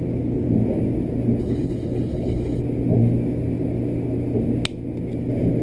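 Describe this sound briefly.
Steady low rumbling background noise, with three sharp clicks of small metal parts and pliers as a gear and its keeper pin are fitted on a robot's hip motor shaft.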